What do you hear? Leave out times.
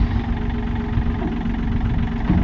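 John Deere compact utility tractor's diesel engine running steadily at low revs while it drives and works its front loader, carrying a dumpster.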